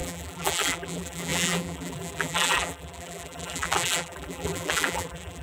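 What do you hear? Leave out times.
Hands scooping up dry powdery dirt and letting it pour and crumble back into the bowl.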